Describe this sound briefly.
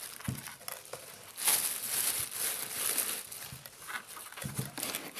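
Plastic wrapping crinkling and rustling in irregular bursts as a plastic-bagged bench grinder is handled and lifted out of its box.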